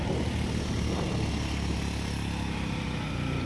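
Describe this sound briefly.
Wind buffeting the microphone over the running engine of a motorbike being ridden along, a steady rush with faint wavering engine tones.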